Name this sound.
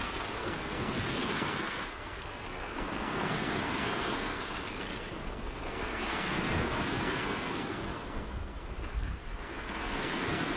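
waves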